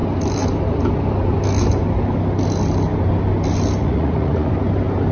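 Hand ratchet wrench clicking as it is swung back, four short strokes about a second apart, while a bolt is run in by hand.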